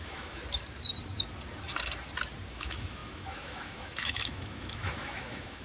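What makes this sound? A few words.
java sparrow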